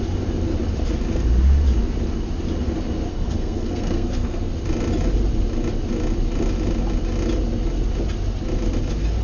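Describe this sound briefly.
Willys CJ2A flatfender jeep's four-cylinder flathead engine running at crawling speed, heard close from the cowl: a steady low drone that swells a few times as it works over the rocks.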